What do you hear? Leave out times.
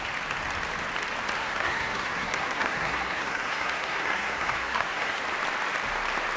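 Concert audience applauding steadily.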